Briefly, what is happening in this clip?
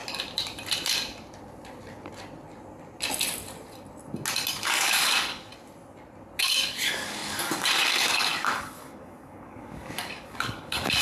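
Hard plastic toy building blocks clattering and knocking together in several short bursts as a toddler rummages through them and fits them together, with quieter gaps between.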